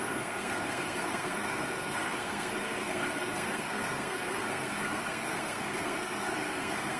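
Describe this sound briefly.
Wolf paper sheeter with inline printing unit running: a loud, steady mechanical whir with a constant high-pitched whine.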